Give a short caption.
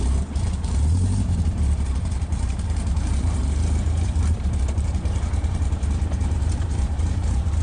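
1951 Morgan Plus 4's four-cylinder engine, fitted with a racing cam, running under way. Its note rises and falls several times as the car accelerates and changes gear, with wind and road noise around it.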